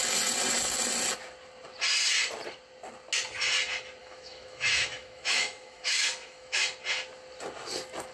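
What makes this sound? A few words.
scraping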